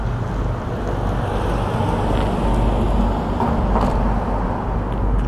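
A car driving past over a railroad grade crossing, its tyre and road noise swelling and peaking about two-thirds of the way in, with a short sharp clack as it goes over the rails. A steady low rumble lies underneath.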